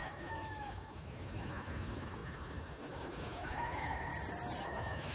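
Steady high-pitched drone of insects, with faint low rumble beneath.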